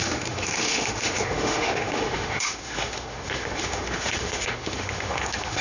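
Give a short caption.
Close-miked biting and chewing of crispy spicy fried chicken dipped in gravy: irregular crunches of the breaded skin with wet chewing between them.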